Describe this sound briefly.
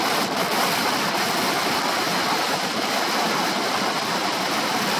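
Steady wind rushing over the microphone of a shoulder-mounted camera on a moving Honda PCX 125 scooter, covering the scooter's engine.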